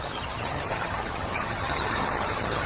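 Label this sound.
wind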